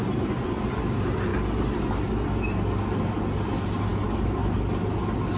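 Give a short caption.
Steady low mechanical hum and rumble, even throughout.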